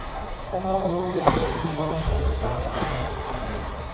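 Footsteps and thuds on a boxing ring's padded canvas, with a heavy thud a little past the middle, while a man's voice talks in the gym.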